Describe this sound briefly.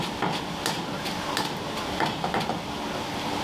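About a dozen sharp knocks and clacks of utensils in a ramen shop kitchen, coming at uneven intervals, over a steady low hum.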